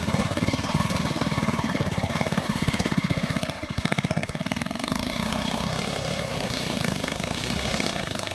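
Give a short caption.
Classic trials motorcycle engine running at low revs through a section, with a rapid, even firing beat.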